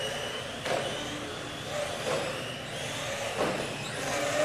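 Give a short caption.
Several small nitro engines of radio-controlled race cars running at speed, their high whine rising and falling in pitch as the cars accelerate and slow.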